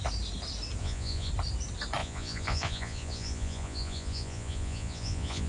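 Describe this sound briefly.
A cat eating dry kibble from a dish: faint, irregular crunches and clicks.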